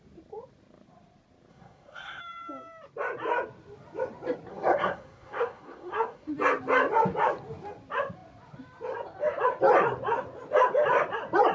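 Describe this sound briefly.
Cats meowing.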